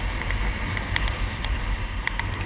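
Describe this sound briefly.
Downhill mountain bike at speed, heard from an onboard camera: wind rumbling on the microphone over tyres on dirt and a constant clattering rattle from the bike over bumps.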